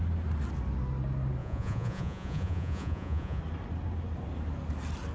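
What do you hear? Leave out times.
Road traffic passing close by.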